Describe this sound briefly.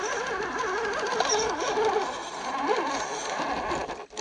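Electric RC rock crawler's motor and geartrain whining as it crawls up rocks, the pitch rising and falling with the throttle.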